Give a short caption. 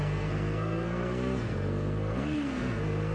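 1999 Suzuki SV650S V-twin with an Akrapovic full exhaust system, ridden hard.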